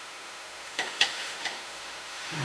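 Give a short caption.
Close rustling and crackling of hands working through hair, with a few light clicks scattered through it.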